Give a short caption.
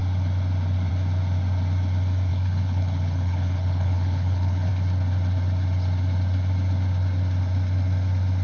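Laverda Fiatagri 3650 combine harvester running steadily while it cuts and threshes wheat.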